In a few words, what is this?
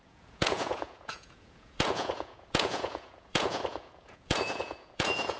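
gunshot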